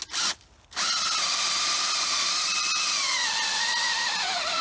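Cordless DeWalt drill with a hole saw boring into a birch trunk: two short bursts, then a steady run of about four seconds. Its whine sags lower toward the end and cuts off suddenly as the drill's battery dies.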